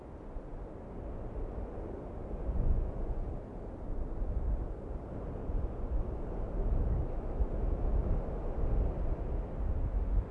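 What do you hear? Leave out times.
Outdoor field recording.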